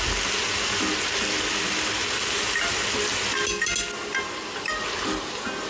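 Meat and onions sizzling as they sear in a metal pot. About two-thirds of the way through, a metal spoon clicks sharply against the pot a few times, and near the end a wooden spoon knocks and scrapes as it stirs.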